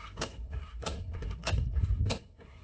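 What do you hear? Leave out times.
Hydraulic floor jack being pumped by its long handle to lift the car.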